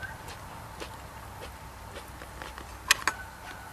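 Two sharp clinks a fraction of a second apart, about three seconds in, as small glasses are set down on a table; the second leaves a brief ring. Scattered soft ticks and faint outdoor background surround them.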